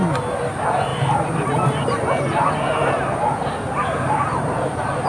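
A pack of hunting dogs barking and yelping continuously, several at once, at a distance: the dogs giving tongue while chasing a wild boar.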